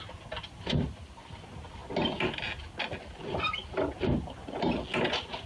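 Short knocks and pops as a chiropractor thrusts down with stacked hands on a prone patient's lower thoracic and upper lumbar spine, the padded adjusting table knocking under the pushes. The strongest knock comes about a second in, and several more follow over the next few seconds.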